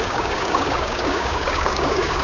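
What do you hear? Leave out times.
Shallow stream water flowing and rippling steadily.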